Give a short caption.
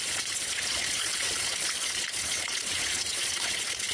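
Heavy rain falling steadily, an even rushing hiss with no breaks.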